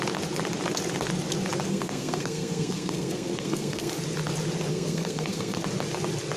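Light rain falling, many sharp drop ticks at irregular intervals over a steady hiss, with a steady low hum underneath.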